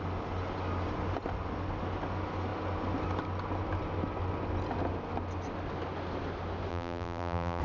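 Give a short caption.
Heavy diesel engines of a dump truck and a crawler bulldozer running steadily with a low drone, while rock and soil pour out of the truck's raised tipper bed with scattered sharp knocks.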